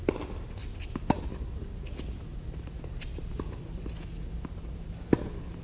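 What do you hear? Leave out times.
Tennis rally on a hard court: a serve struck with a sharp pop.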